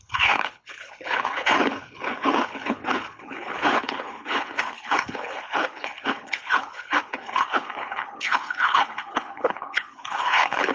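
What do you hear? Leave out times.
Close-miked chewing of Jiabao crunchy foam reshaped ice coated in matcha powder: a dense, continuous run of crisp crunches and crackles as the ice breaks between the teeth, with sharper cracks now and then.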